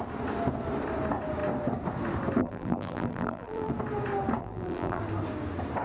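Meitetsu 6000 series electric train car in motion: wheels clicking over rail joints under a steady rumble, with a motor and gear whine that falls in pitch as the train slows.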